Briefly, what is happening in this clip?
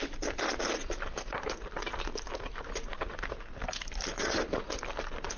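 Close-miked eating: biting into and chewing pieces of sticky, sauce-glazed meat, with many short wet smacks and crunches in irregular succession.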